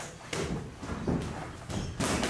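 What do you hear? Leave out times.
Everlast boxing gloves punching leather focus mitts.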